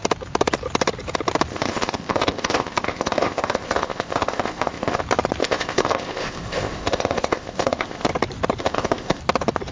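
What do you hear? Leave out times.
Carving gouge paring a carved wooden dish by hand: runs of quick, short cutting clicks and scrapes in bursts with brief pauses. This is the edges being smoothed with the gouge before sanding.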